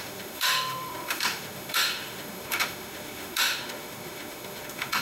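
Centrifugal start switch of a Franklin Electric capacitor-start jet pump motor clicking as its contacts are pushed open and shut by hand: about six sharp clicks at uneven intervals. In a running motor this click is the sign that the motor has come up to speed and the switch has taken the start capacitor out of the circuit.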